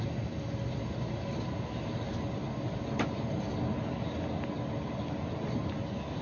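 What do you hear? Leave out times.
Steady road and engine noise inside a moving coach bus's cabin, with a low hum.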